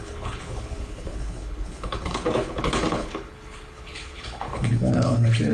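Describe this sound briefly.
A screwdriver working the single screw in the underside of a plastic Apple Extended Keyboard II case.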